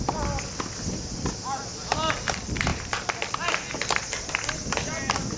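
Outdoor tennis court ambience: scattered distant shouts and calls, sharp knocks of tennis balls being struck and bouncing on neighbouring courts, over a steady high-pitched hiss.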